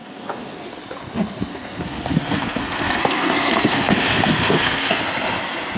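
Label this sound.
fireworks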